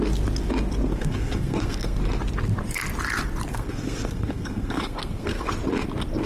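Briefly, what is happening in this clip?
Close-miked eating sounds: biting into and chewing crusty stuffed bread filled with cheese and mushrooms, the crisp crust crunching and crackling in many irregular small snaps.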